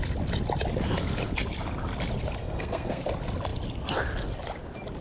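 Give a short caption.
Wind rumbling on the microphone over water slapping and splashing against an inflatable kayak, with many small scattered clicks and taps.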